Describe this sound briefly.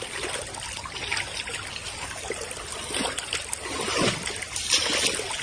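Muddy floodwater running through a swollen creek and washing over a submerged wooden plank walkway: a steady sound of flowing water, louder in places.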